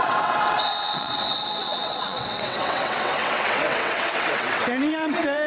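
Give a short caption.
Basketball game on an indoor court: the ball bouncing and players' feet on the floor, with shouting voices of players and spectators echoing through a large sports hall.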